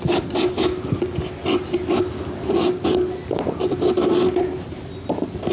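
Curved iron knife shaving the hard skin off slices of ash gourd: short rasping scrapes, a few a second, in an irregular rhythm.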